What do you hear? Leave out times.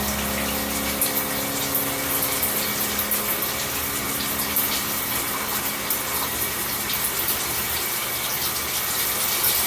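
Shower running: a steady spray of water splashing onto wet hair and the tiled stall, with small scattered drips and splashes.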